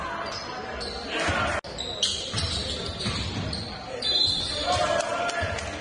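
Basketball game sound in a gym: a ball bouncing on the hardwood court among players' indistinct shouts, echoing in the hall. There is a brief dropout about one and a half seconds in.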